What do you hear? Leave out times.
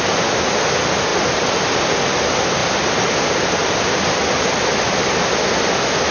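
Loud, steady rush of whitewater rapids and small cascades pouring over boulders and rock ledges in a mountain river.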